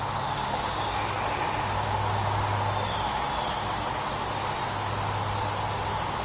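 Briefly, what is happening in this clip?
Evening chorus of crickets: a steady, high-pitched trilling.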